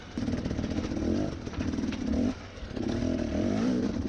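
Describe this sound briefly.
A 2017 Husqvarna TE 250 two-stroke enduro motorcycle engine revving up and down over and over as it is ridden down rough rocky ground. The throttle is blipped and chopped, with knocks and clatter from the bike hitting rocks.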